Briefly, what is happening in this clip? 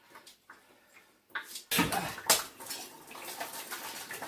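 Water from a heating system's drained expansion vessel splashing and gurgling out into a bucket in irregular spurts.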